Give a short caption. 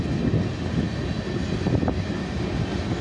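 Freight cars of a mixed manifest train (tank cars, autoracks, boxcars) rolling past.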